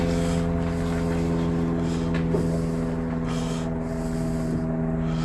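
A vehicle engine running steadily at an unchanging pitch.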